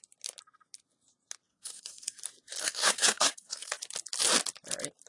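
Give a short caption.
A crinkly plastic trading-card pack wrapper being torn open and handled: a run of sharp crackles and ripping.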